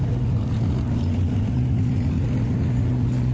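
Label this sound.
armoured vehicle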